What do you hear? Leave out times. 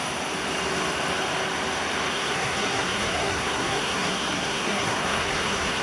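Airbus A350 XWB's Rolls-Royce Trent XWB turbofans running at taxi power: a steady jet whine with several high thin tones over a broad rushing hiss.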